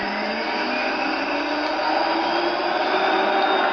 Sound effects > Vehicles
tram accelerating7
Sound of a a tram accelerating from tram stop in Hervanta in December. Captured with the built-in microphone of the OnePlus Nord 4.
field-recording, track, traffic, tram